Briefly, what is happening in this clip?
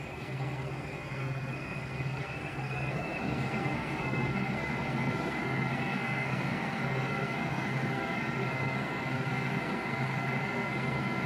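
Moscow Metro train standing at the platform with its doors open, its onboard equipment running: a steady high whine over an even, pulsing low hum.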